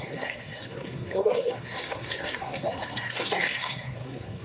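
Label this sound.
pouring liquid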